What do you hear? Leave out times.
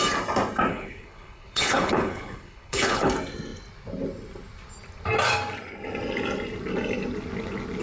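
A metal spatula scraping and knocking against a steel wok as jackfruit curry is stirred, over a steady hiss of the gas burner and the simmering pan.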